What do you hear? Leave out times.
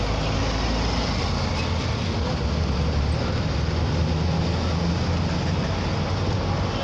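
City street traffic: a steady vehicle engine hum and road noise.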